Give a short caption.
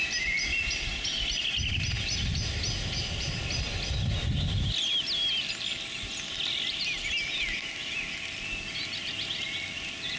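Several songbirds chirping and singing at once.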